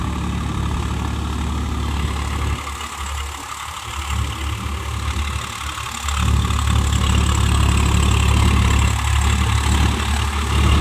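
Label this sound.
tractor engine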